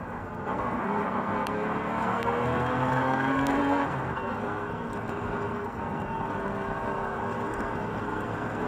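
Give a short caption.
Air-cooled 3.2-litre flat-six of a 1985 Porsche 911 Carrera heard from inside the cabin under hard acceleration.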